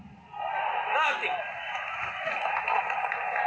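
A man's voice gives two short, loud shouts, one right at the start and another about a second in, over the steady background din of a boxing arena.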